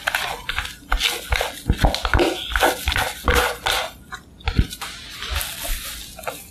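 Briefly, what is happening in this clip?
A silicone spatula folding egg-yolk batter into whipped egg-white meringue in a glass bowl: irregular wet crackles and soft scrapes with each stroke.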